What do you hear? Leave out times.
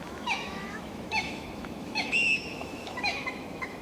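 A flock of waterbirds on a lake calling, noisy and loud.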